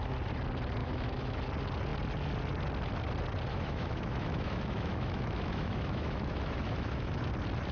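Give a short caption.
Nissan 240SX (S14) KA24DE four-cylinder engine driven hard through an autocross run, heard from inside the cabin, its note rising and falling as the driver accelerates and lifts, under steady wind and tyre noise.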